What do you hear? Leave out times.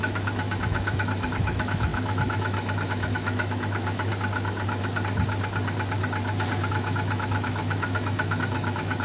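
Magnetic stirrer running steadily, its motor giving a low hum with a fast, even whirring flutter as the stir bar spins in the glass beaker.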